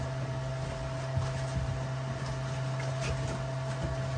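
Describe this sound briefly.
Boat's engine-compartment ventilation blower running after being switched on: a steady electric motor hum with a fainter higher whine, purging fumes from the engine compartment before the inboard engine is started.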